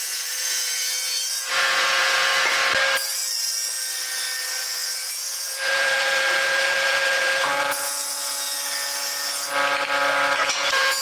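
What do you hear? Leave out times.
Hitachi combination woodworking machine's table saw running with a steady tone.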